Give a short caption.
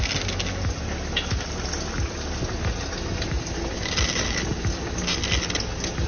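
Soft crackling and light scraping as a knife taps and runs over the crisp breaded crust of fried tofu.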